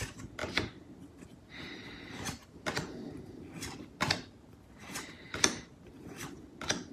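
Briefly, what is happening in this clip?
Pokémon trading cards being handled one by one.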